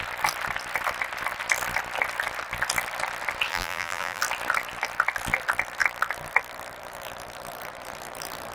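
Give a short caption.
Audience applauding a point.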